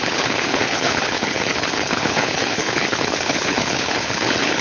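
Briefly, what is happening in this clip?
Heavy rain pouring down steadily.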